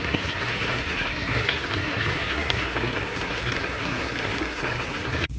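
Spicy fish roe and milt stew bubbling at a boil in a foil tray, a steady crackly hiss. It cuts off sharply near the end, leaving a low steady hum.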